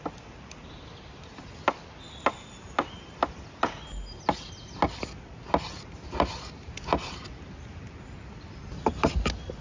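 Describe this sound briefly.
Chef's knife slicing tomatoes on a bamboo cutting board.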